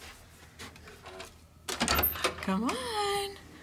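A door latch and lever handle clicking with a low thud about halfway through as the door is opened, followed by a short rising-and-falling vocal exclamation.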